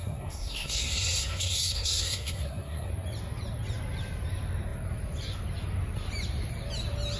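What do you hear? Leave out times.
A chorus of short, high chirping and squawking calls from treetops holding a roost of fruit bats.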